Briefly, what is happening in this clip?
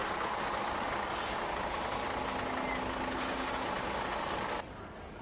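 A bus going by.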